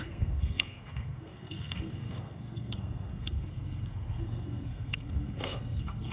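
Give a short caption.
Chickens clucking.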